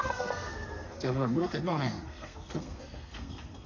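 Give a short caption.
A hen sitting on her eggs in a wooden nest box gives clucking, squawking calls as a hand reaches in toward the eggs.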